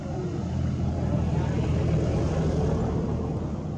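A passing motor vehicle's engine, a low steady hum that grows louder to a peak about two to three seconds in and then eases off.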